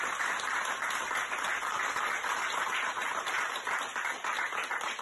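A small group of people applauding, with dense, loud hand claps close by that die away near the end.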